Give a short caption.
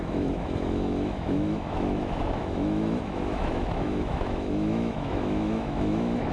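Motorcycle engine revving hard, its pitch climbing and dropping again and again as the throttle is worked and the gears change.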